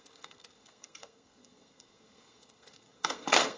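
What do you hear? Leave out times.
Light, irregular clicking from a Marcel curling iron and comb being worked through hair.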